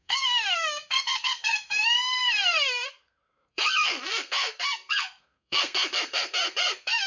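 Rabbit-distress predator call blown in three series of high-pitched, wavering squeals, some drawn out and some in quick choppy pulses, imitating a rabbit in distress to lure coyotes.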